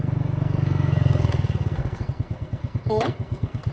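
A small motorbike engine running as the bike pulls up. It then settles into a slow idle with its firing strokes heard as an even run of low pulses.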